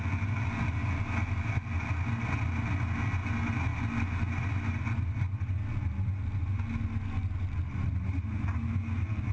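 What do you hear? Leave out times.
Race car engine heard from inside the cabin, running hard at racing speed, its pitch rising and falling as the car accelerates and backs off through the corners, with road and wind noise underneath.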